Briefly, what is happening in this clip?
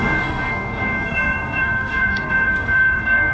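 Railroad grade-crossing bells ringing steadily with a regular pulse.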